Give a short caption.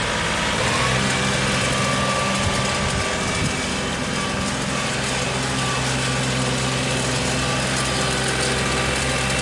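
A John Deere 2032R compact tractor's Yanmar three-cylinder diesel engine running steadily near idle.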